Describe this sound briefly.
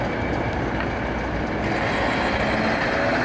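Urban road traffic at a signalled junction. For the first part a faint high beep repeats steadily.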